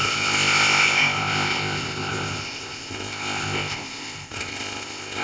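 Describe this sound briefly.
2013 KTM 450 SX-F snow bike's single-cylinder four-stroke engine being ridden through powder. The revs rise and fall over and over with the throttle.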